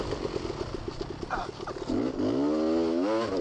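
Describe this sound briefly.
Beta dirt bike engine revving up and down again and again as it is ridden hard.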